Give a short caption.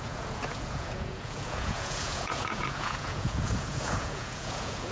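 Wind buffeting the microphone as an uneven low rumble.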